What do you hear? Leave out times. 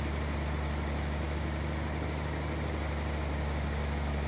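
Sawmill machine saw running steadily while it cuts lengthwise through a large slab of trembesi (rain tree) wood: a loud, even low hum with a constant machine drone over it.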